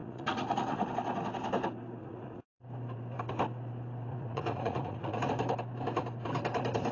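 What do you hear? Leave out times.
Wood lathe running with a steady motor hum while a gouge cuts a spinning black walnut blank, the cutting coming in rapid repeated scraping strokes with short gaps.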